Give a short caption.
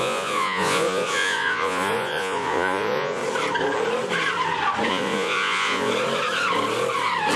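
Chevrolet Camaro doing donuts: the engine revs up and down hard and without a break while the rear tyres squeal and skid on the pavement.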